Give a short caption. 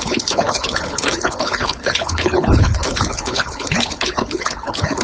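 Water gushing out of a hull outlet and splattering onto the ground, pumped overboard by a Whale Gulper 220 shower drain pump.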